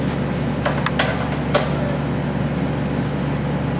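Steady low mechanical hum with three short sharp clicks in the first two seconds, the last the loudest, as an air hose is coupled to the pneumatic air motor of a split-frame pipe beveling machine.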